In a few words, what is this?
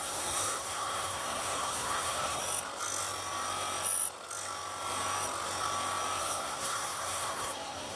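disc sander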